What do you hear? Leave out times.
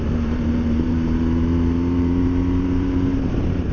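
BMW R1250 GS boxer-twin engine at low riding speed, its pitch rising and falling as the throttle is opened and closed, over steady wind rumble on the microphone.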